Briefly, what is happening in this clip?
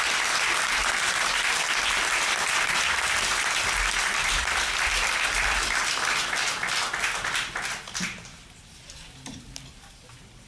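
Concert audience applauding.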